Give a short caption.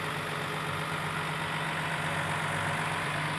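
Diesel engine of an Isuzu crane truck running at a steady idle, powering the truck-mounted crane while it holds a small tractor in the air.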